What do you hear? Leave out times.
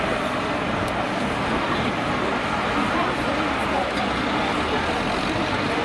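Farm tractor engine running steadily as it pushes a wrecked banger car, over a continuous background of many voices.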